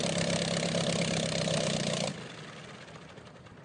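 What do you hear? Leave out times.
Original Curtiss OX-5 water-cooled V8 aircraft engine running steadily with its propeller.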